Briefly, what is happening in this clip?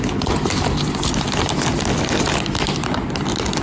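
Plastic film wrapping of a diaper pack crinkling and crackling as it is cut open with scissors and handled.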